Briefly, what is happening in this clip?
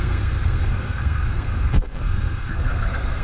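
BMW R1200GS Adventure's boxer-twin engine running at low speed.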